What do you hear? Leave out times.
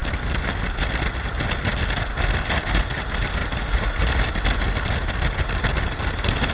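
Honda NC750X motorcycle's parallel-twin engine running steadily at road speed, mixed with wind rush on the microphone and tyre noise.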